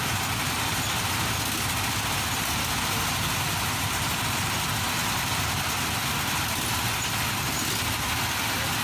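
Go-kart small gasoline engines running at a steady low rumble, with a few short clatters.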